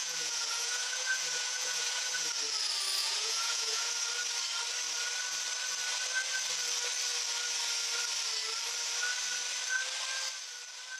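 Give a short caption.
Angle grinder with a 14-tooth Lancelot chainsaw-chain carving disc roughing out a block of ash: a steady motor whine over the rasp of the chain chewing wood.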